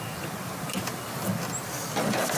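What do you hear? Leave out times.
Small handling sounds of a mini bungee cord being hooked onto a plastic kayak seat.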